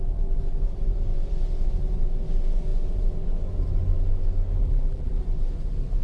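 Car driving, heard from inside its cabin: a steady low rumble of engine and road noise with a faint engine hum above it.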